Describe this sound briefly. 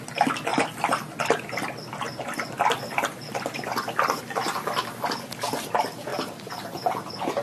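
Pregnant English bulldog snorting and snuffling, with many quick, irregular noisy breaths.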